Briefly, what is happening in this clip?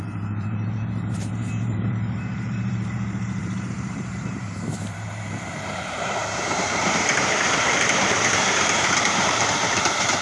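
Calgary Transit light rail train approaching and passing close by.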